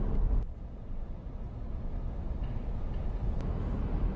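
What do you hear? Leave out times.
Steady road noise and engine hum heard from inside a Toyota Land Cruiser 200 SUV driving on a snowy road.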